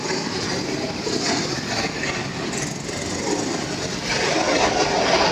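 Go-kart engines running as a pack of karts passes round a bend. The sound eases off, then grows louder again from about three and a half seconds in as the next karts approach.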